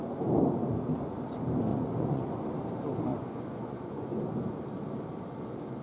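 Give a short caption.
Thunder rolling.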